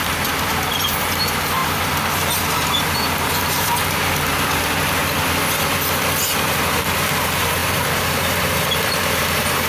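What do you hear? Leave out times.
Heavy diesel construction machinery running steadily, with scattered clanks.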